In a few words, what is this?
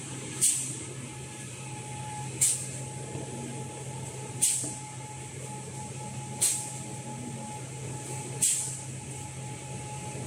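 production machinery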